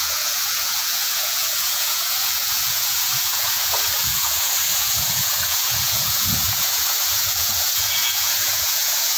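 Small waterfall: a thin sheet of water pouring over a low stone wall and splashing onto rocks below, a steady rushing splash.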